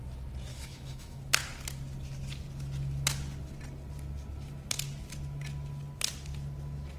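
Gloved hands handling communion wafers and altar vessels: a few sharp clicks and light rustles over a steady low hum.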